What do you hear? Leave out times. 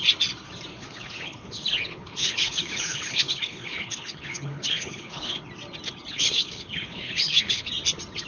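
Budgerigars chirping: a dense, continuous stream of short high chirps and chatter.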